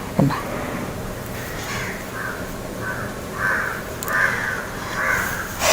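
A crow cawing faintly over and over, a run of short caws starting about one and a half seconds in.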